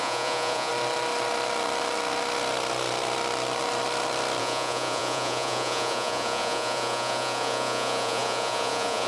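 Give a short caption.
Makita XPH07 18V brushless hammer drill drilling in hammer mode at speed 2 with a 7/8-inch bit, larger than its rated capacity, so it runs under heavy load with a steady whine.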